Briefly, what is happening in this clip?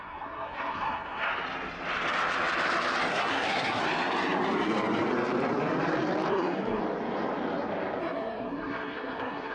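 BAE Hawk T1 jet's Adour turbofan on a close, low flypast.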